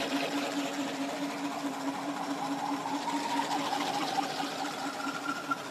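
Veneer peeling machine running, shaving a continuous sheet of wood veneer for matchsticks: a steady hum under a fast, even clatter.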